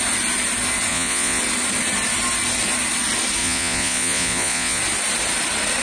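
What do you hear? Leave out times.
Clamping-type bottle rinsing machine running.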